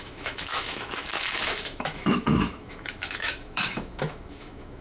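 Trading cards and their pack wrapper being handled: a crinkling rustle, then a few light clicks and taps with one low knock, as cards are sorted by hand.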